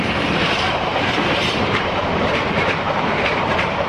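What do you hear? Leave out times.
Freightliner Class 66 diesel locomotive hauling an intermodal container train.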